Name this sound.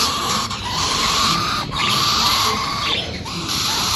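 parrot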